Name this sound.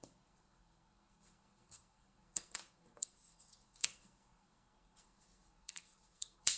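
desk handling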